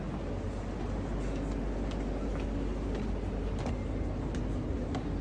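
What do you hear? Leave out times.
RER A double-deck electric train pulling into an underground station: a loud rumble that drops in pitch as it slows.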